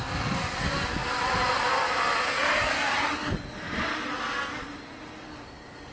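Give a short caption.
Quadcopter's four Avroto 770kv brushless motors and propellers whining on a 4S pack.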